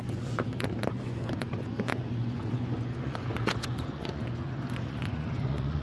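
A fishing kayak moving on open water: a steady low hum with wind buffeting the microphone, and many scattered sharp ticks.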